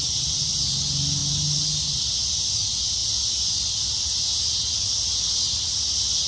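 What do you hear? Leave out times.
Loud, steady chorus of summer insects, a continuous high-pitched buzzing drone that never breaks.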